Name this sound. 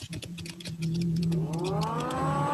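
computer keyboard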